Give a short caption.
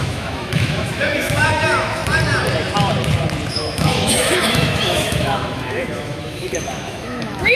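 A basketball bouncing on a hardwood gym floor during a youth game, amid continual shouting and chatter from players and spectators in the large gym.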